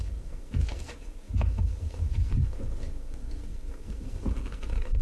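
Water-pump pliers wrapped in a cloth working a tight plastic knob on a microphone: low handling bumps and small clicks, then a sharp snap near the end as the knob pops off its potentiometer shaft.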